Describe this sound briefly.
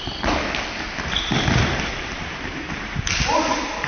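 Futsal ball kicked and bouncing on a sports-hall floor, with several sharp thuds.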